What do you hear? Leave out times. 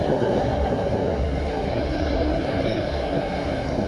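Metro-North commuter train led by a P32AC-DM locomotive running into the station past the platform.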